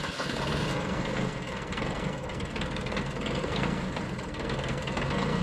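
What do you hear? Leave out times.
An orange compact tractor's engine starts up and runs while the tractor pushes a pickup truck.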